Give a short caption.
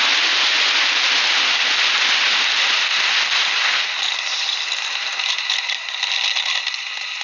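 Schwinn Lemon Peeler Krate bicycle coasting fast on asphalt: a steady hiss of tyre and wind noise.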